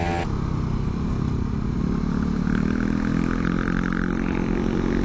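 Suzuki Satria F150 Fi's single-cylinder four-stroke engine running steadily under way, with wind rumble on the helmet camera. Its pitch rises slightly about halfway through.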